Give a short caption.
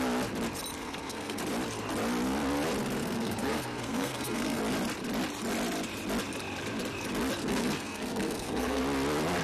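KTM off-road motorcycle engine revving up and down as the throttle is opened and rolled off along a tight trail, with repeated rising and falling pitch and brief dips in loudness. A steady hiss of wind and trail noise runs under it.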